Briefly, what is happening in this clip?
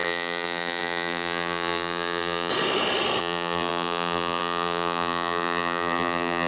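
Radio-controlled 1:8-scale construction models running, with a steady engine-like drone and the whine of their motors gliding up and down in pitch as they move.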